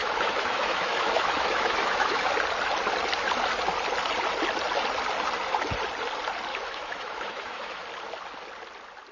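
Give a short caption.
Steady rush of water from a small waterfall spilling and splashing into a pool.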